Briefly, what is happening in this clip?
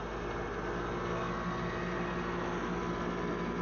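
Outdoor air conditioner condensing unit running, its compressor and condenser fan making a steady hum with a few faint clicks.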